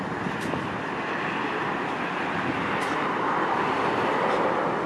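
Loaded iron-ore train rolling slowly into a rail yard: a steady rushing rumble of wagons on the rails that swells near the end, with a few faint clicks.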